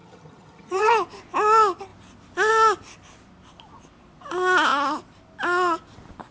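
Young baby cooing: five short vowel-like sounds with a rising-and-falling pitch, the fourth longer and wavering.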